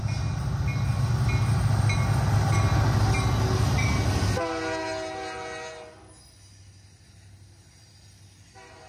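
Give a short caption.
Diesel locomotive horn blowing the grade-crossing signal, long, long, short, long, as the freight train approaches.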